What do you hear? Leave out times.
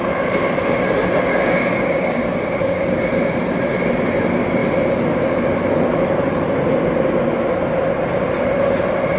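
Saitama Rapid Railway 2000 series subway car running through a tunnel, heard inside the carriage.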